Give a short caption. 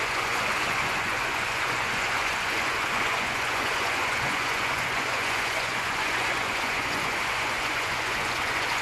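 Fast, muddy water flowing down a narrow concrete-lined channel: a steady, even rush of running water that keeps going without a break.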